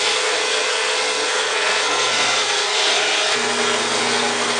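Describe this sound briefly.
Milling machine end mill cutting a solid 6061 aluminium billet: a steady machining noise with a constant tone from the spinning cutter, and the chip-cutting texture. The sound changes abruptly a few times as one cut gives way to another.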